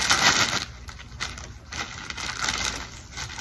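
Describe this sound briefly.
Potting soil poured from a plastic bag onto a mounded garden bed.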